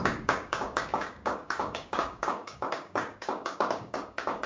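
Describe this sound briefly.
Audience applauding.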